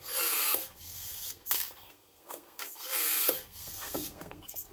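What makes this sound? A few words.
drill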